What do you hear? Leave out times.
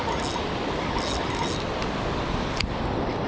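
Steady rush of surf breaking on a sandy beach.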